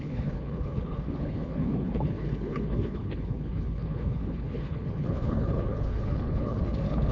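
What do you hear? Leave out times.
Wind buffeting the microphone and choppy sea water slapping around a jet ski, a steady low rush.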